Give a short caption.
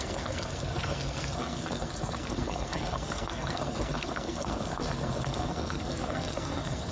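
Chicken curry boiling in a large pot: a steady, faint bubbling with many small pops.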